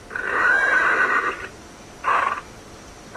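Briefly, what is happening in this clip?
A horse whinnying over and over.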